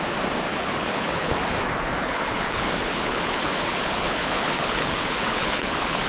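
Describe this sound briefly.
Steady rain falling: an even hiss, with a few sharper drop hits here and there.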